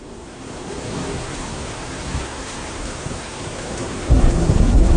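Rain of a squall at sea, a steady hiss fading in. About four seconds in, a much louder deep rumble of wind gusting on the microphone comes in suddenly and keeps on.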